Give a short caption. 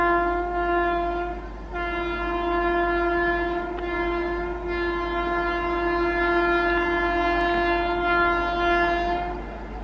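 WAP-7 electric locomotive's twin-tone horn sounding as the train approaches at speed.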